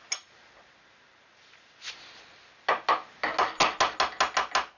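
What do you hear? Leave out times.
Hammer driving a steel pin into a 1967 Mustang's cast-steel lower door hinge. A few light taps come first.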